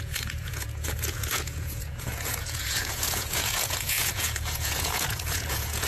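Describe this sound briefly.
Clear plastic parts bag being torn and pulled open by hand, crinkling in irregular sharp crackles.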